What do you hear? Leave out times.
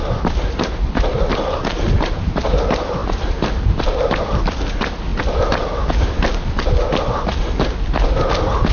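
A runner's footsteps at a steady pace on a dirt forest path.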